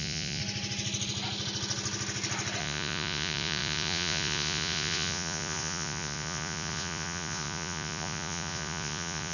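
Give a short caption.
Irrigation water-pump engine running steadily, a low, even drone that does not change.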